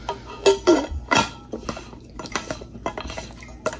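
A run of light clicks and knocks from objects being handled close to the microphone, the loudest about one and a half seconds in, with smaller ticks after it.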